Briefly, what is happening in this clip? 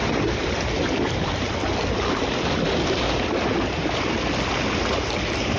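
Wind on the microphone over sea water sloshing below a concrete wall, with a few sharp knocks.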